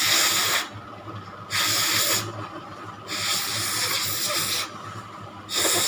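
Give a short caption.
A person breathing close to the microphone.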